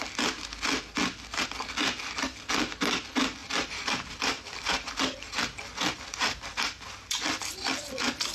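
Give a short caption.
Hard ice cubes being bitten and chewed.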